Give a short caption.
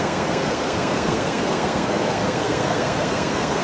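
Fast river water rushing steadily.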